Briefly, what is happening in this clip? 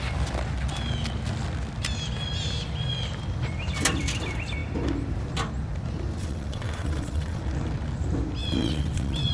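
Birds chirping in short, repeated calls over a low outdoor rumble, with a mule's hooves stepping on soft dirt.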